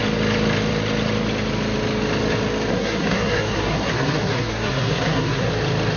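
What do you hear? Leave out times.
The Onan Performer 16XSL small gasoline engine on a grain weigh wagon runs steadily.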